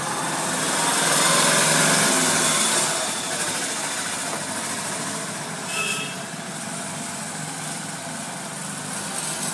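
Motor traffic noise: a vehicle's engine passes, loudest about two seconds in, then a steady hum of traffic. A short high-pitched tone sounds about six seconds in.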